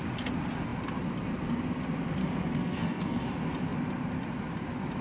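Car driving on a wet road, heard from inside the cabin: steady tyre and engine noise with a low, even hum.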